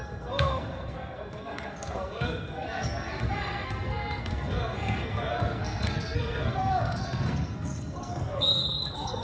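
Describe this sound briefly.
Basketball being dribbled on a hardwood gym floor amid players' and spectators' shouts and chatter, echoing in the hall.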